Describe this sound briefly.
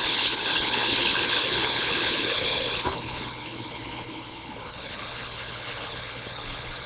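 Chicken breasts sizzling in a hot skillet.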